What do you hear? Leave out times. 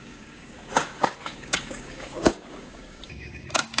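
A car tyre rolling slowly over one object after another and crushing it: clusters of sharp crunches, cracks and pops over the low, steady running of the car.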